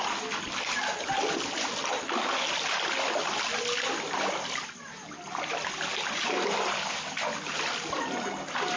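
Seawater splashing in repeated irregular bursts, with a short lull about halfway through.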